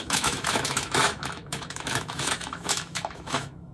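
Resealable plastic candy bag being opened and handled: a rapid run of crinkling crackles that stops just before the end.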